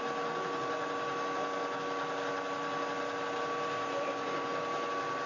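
Vertical knee milling machine running steadily, its end mill cutting an aluminum plate: a constant machine whine of several steady tones over a noise bed.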